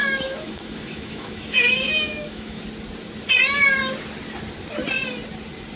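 Domestic cat meowing four times, short calls about every second and a half, each sliding slightly down in pitch; the third is the loudest and the last is faint. A single sharp click comes between the first two meows.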